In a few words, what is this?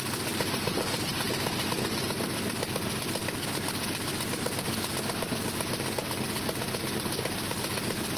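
aircraft engine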